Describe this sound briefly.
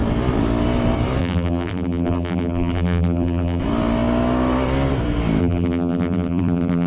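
Yamaha 450 motocross bike's four-stroke single-cylinder engine revving up and down as it is ridden hard around a dirt track, pitch climbing through each gear and dropping off the throttle a few times.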